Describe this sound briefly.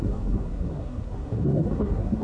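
Rolling thunder.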